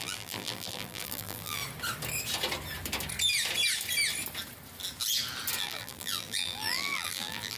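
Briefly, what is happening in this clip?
A flock of parakeets chattering and squawking while feeding, with many overlapping short chirps and squeals.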